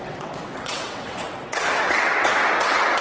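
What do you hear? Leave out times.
Table tennis ball clicking off bats and table.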